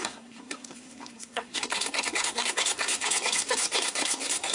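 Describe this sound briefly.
Hand tools cutting wood.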